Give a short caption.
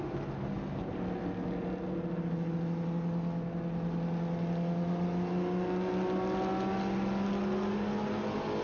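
In-car sound of a 1963 Jaguar XK-E race car's straight-six engine running hard at racing speed, heard from inside the cockpit. The engine note rises under acceleration and drops through gear changes and braking, over and over.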